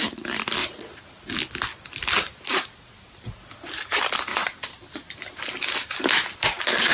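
Cardboard and plastic packaging of a Beats Studio Wireless headphone box being handled and opened by hand: a series of irregular scrapes, rustles and tearing sounds, with a sharp knock about two-thirds of the way through followed by a longer rustle.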